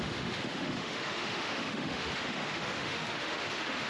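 Steady rush of fast-flowing river water below a dam, with a hooked blue catfish splashing at the surface as it is played in, loudest near the start and again about two seconds in.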